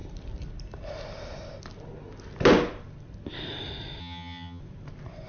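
Close-miked eating sounds: fingers squishing and mixing rice with chutney on a plate, with small wet clicks over a low rumble. A single sharp thump about two and a half seconds in is the loudest sound, followed by a brief hiss.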